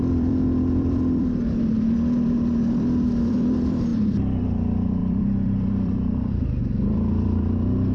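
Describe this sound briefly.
Engine of an off-road vehicle heard from on board while riding, over a constant rush of noise.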